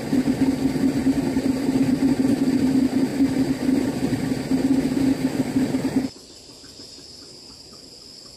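A steady, fluttering low drone like a running engine, which cuts off abruptly about five and a half seconds in. It leaves a quiet background of insects trilling steadily.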